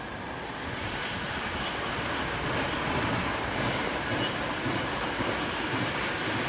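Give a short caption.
Two coupled double-deck TGV high-speed trainsets passing: the running noise swells, holds loud with a regular clatter of wheels.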